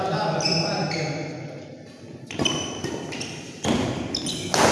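Badminton rally: three sharp racket strikes on the shuttlecock in the second half, the last the loudest, with short high squeaks of shoes on the court floor early on and voices in the hall.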